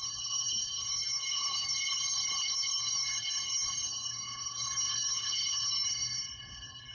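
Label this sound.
altar bell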